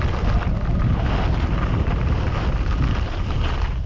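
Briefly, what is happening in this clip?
Wind buffeting a GoPro Hero11's microphone as a skier goes downhill at about 25–30 km/h, with a deep rumble under the hiss of skis sliding and scraping over snow.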